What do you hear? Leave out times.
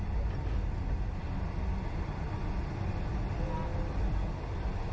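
Heritage railway passenger carriage running along the track, heard from inside: a loud, steady low rumble of wheels on rails.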